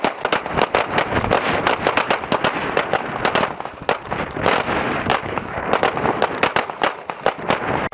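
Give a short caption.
Beretta M9 9 mm pistols firing in rapid, irregular succession, the shots from several shooters on the line overlapping.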